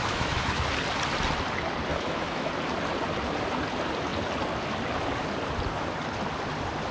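Waterfall's steady rush of falling water.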